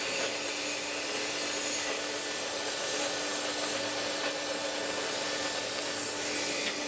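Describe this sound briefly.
Machinery running with a steady noisy hiss and a constant hum.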